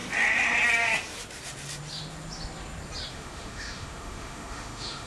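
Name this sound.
bleat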